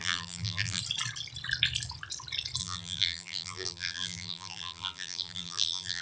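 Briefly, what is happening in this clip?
Chicken afritada stew simmering in a pan, the sauce bubbling in a dense crackle of small pops as it nears done, over a steady low hum.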